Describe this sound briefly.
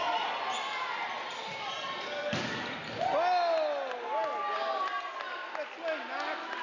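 Volleyball game echoing in a gymnasium: players and spectators shouting and cheering, with sharp knocks of the ball being struck.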